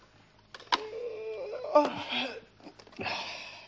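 A person's wordless vocal sounds: a drawn-out wavering, voice-like note, then a sharp click about two seconds in, and a short breathy hiss near the end.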